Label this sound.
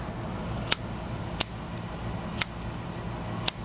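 camcorder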